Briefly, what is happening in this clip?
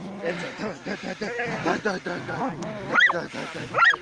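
A dachshund and a red fox fighting at close quarters.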